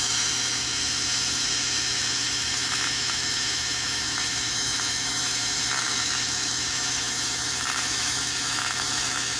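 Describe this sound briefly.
AC TIG welding arc on aluminum exhaust tubing.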